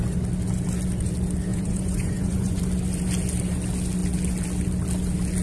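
Steady low drone of an engine running, a constant hum over a low rumble that does not change.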